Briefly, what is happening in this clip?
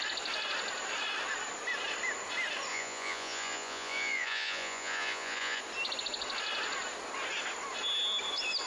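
Several birds chirping and calling: short up-and-down chirps and quick trills, repeating at irregular intervals over a faint steady hiss.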